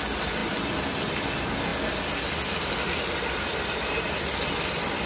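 Steady hissing sizzle of a potato and cauliflower curry frying in oil in an open pressure cooker on the stove.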